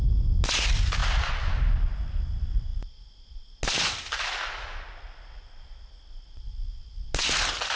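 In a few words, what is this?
rifle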